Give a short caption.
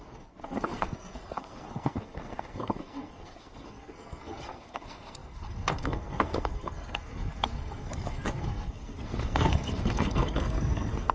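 Mountain bike riding down a rough dirt singletrack: a steady run of clicks, knocks and rattles as the tyres go over roots and rocks.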